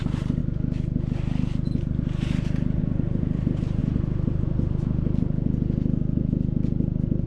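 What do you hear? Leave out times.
A car driving at a steady speed: a constant engine and road drone.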